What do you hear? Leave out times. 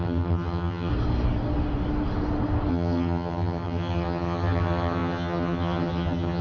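Airliner jet engines passing close: a continuous rush with a steady hum note underneath, slowly growing louder.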